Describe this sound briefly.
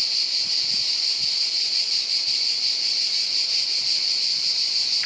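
A dense, unbroken chorus of insects singing in the pine trees, a high-pitched hiss-like whirr.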